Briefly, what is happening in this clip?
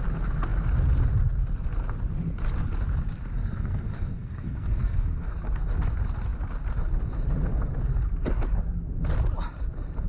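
Wind buffeting the camera microphone and the tyres of a Merida enduro mountain bike rolling over a dirt trail make a loud, steady low rumble. Frequent short clacks and rattles come from the bike jolting over bumps and roots.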